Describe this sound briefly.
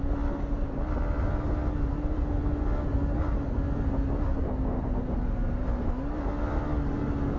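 Yamaha motorcycle engine running at road speed under a low wind rush on the microphone.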